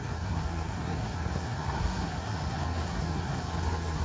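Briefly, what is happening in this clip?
Vintage farm tractor and combine engines running steadily, with machinery working under them.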